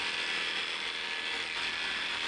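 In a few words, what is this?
hair clipper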